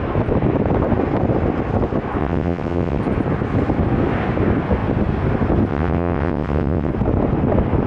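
Steady engine noise of a jet airliner, with wind on the microphone.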